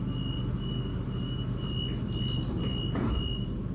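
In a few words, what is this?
train doors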